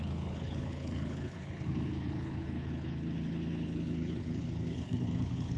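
Small petrol engine running steadily close by, a continuous low drone with an even pitch.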